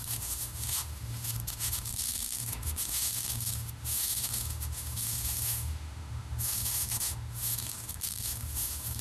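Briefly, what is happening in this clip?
Long natural fingernails scratching a shopping bag in quick, irregular runs of strokes, over a steady low hum.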